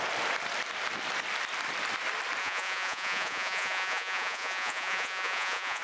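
Large stadium crowd of football supporters applauding: dense, steady clapping from thousands of hands.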